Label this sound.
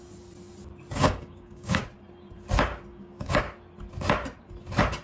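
kitchen knife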